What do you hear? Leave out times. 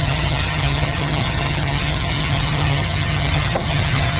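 Band sawmill running steadily as its blade rips lengthwise through a long mahogany log: a continuous, even machine drone with the sawing noise over it.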